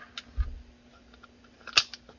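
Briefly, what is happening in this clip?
Scattered small clicks and taps of a Kydex holster shell and its small hardware posts being handled.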